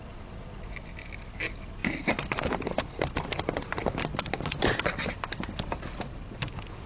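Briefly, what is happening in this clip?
Handling noise.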